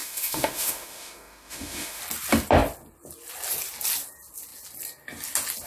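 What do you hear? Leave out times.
Date paste being kneaded by hand in a ceramic bowl: irregular sticky squishing and tearing sounds, with several sharp knocks in between.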